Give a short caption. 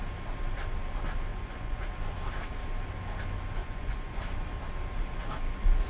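Marker pen writing on spiral notebook paper: faint, short, irregular strokes as letters are drawn.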